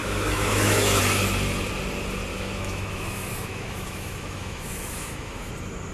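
A motor scooter rides past close by, growing louder to a peak about half a second in and then fading. Under it is a steady low hum of traffic.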